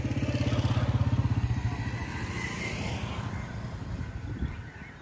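Motorcycle engine passing close by, a low, rapidly pulsing sound that swells to its loudest about one and a half seconds in and fades away near the end.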